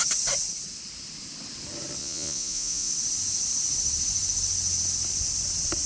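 Cats rubbing against the camera, their fur brushing over the microphone: a low rubbing rumble with a few light knocks, over a steady high hiss.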